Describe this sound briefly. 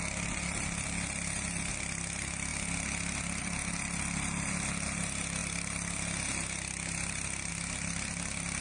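Small petrol engine of a radio-controlled tracked mower running steadily under load, struggling on a very steep slope as it cuts long grass.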